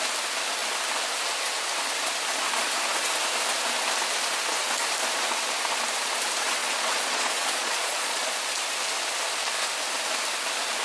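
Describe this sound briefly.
Steady soft rain falling: an even hiss of rainfall with faint scattered drop ticks.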